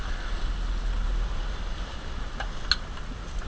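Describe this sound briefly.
Steady low rumble of wind on the microphone and the boat's engine, with water splashing beside the hull where a hooked striped bass thrashes.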